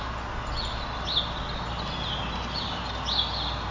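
Songbird chirping: a string of short, high chirps repeated every half second or so, the clearest about a second in and again near the end, over a steady background hiss.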